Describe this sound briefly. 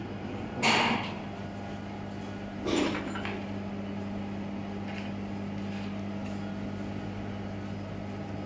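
Steady low electrical hum from a powered-on 2000 W laser welding and cleaning machine.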